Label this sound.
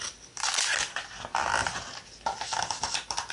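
book page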